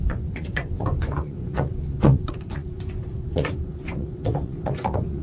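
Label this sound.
boat hull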